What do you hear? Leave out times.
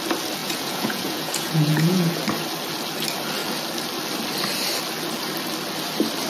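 Hotpot broth bubbling in an electric hot pot, a steady watery hiss, with scattered light clicks of chopsticks and spoons against the pot and bowls.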